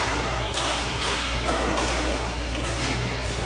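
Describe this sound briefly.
Badminton rackets striking a shuttlecock in a doubles rally, sharp hits at irregular intervals, with voices, in a large echoing hall.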